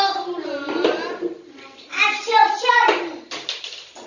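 Children's voices calling out, high-pitched and drawn out, in two stretches: once at the start and again about two seconds in.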